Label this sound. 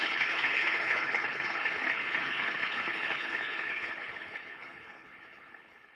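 applause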